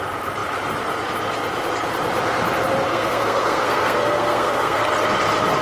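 Distant narrow-gauge diesel locomotive BDŽ 75006 running as it approaches with its train, growing slowly louder; a faint steady tone in its sound rises slightly in pitch.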